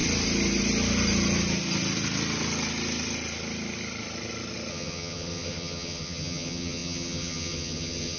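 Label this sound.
scooter engine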